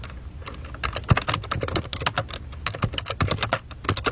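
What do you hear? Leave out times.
Rapid, continuous keyboard typing.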